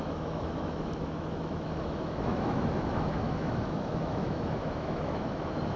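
Benelli BN 125 motorcycle's single-cylinder engine running steadily, getting a little louder about two seconds in.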